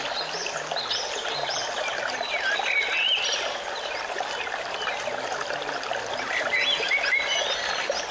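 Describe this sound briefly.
Shallow forest stream running and splashing over rocks, a steady rush of water. Short high chirping calls are scattered through it, the loudest moments in the sound.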